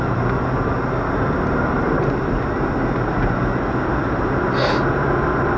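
A car driving at town speed, heard from inside the cabin: a steady rumble of engine and tyre noise, with one short sharp click about four and a half seconds in.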